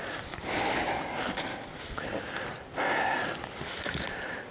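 A person breathing heavily while walking, two long breathy exhales. A couple of sharp clicks come a little after four seconds in.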